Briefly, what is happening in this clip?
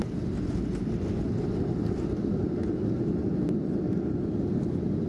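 Steady low rumble of a Boeing 737-400 jet airliner heard from inside the cabin over the wing as it lands and rolls out on the runway, with flaps down and spoilers raised.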